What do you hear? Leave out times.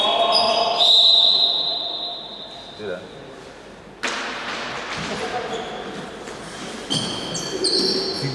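Basketball shoes squeaking on a hardwood gym floor, short high squeaks in clusters, with a few sharp knocks from the ball and players' voices echoing in the hall.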